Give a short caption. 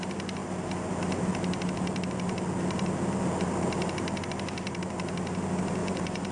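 A Toei city bus running along the road, its engine and road noise heard from inside the cabin.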